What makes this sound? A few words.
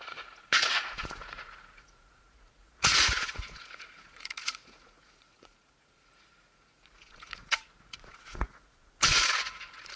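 shotgun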